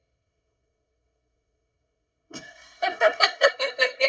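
Complete silence for about two and a half seconds, then a woman laughs: a quick, even run of about seven 'ha's a second through the last second and a half.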